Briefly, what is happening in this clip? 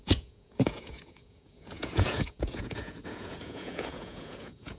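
Hand handling a cardboard model elevator shaft lined with painter's tape.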